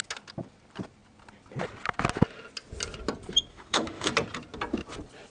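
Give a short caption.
Socket wrench with a 14 mm socket tightening the timing-belt tensioner pulley bolt: irregular metallic clicks and taps of the tool, some in quick clusters.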